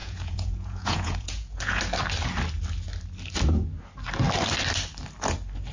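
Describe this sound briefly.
Hands squishing and kneading a thick batch of slime studded with foam beads and sprinkles, giving irregular crackles, crunches and wet pops.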